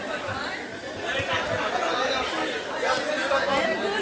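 Chatter of several people talking over one another, with no single voice standing out.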